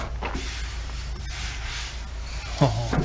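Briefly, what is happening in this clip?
Plastic squeegee rubbing transfer tape down over vinyl lettering on a painted steel trailer body, in faint scraping strokes.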